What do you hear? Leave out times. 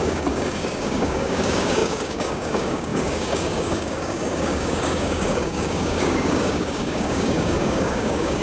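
Long train of coal hopper wagons rolling past on a curve: a steady rumble of wheels on rail.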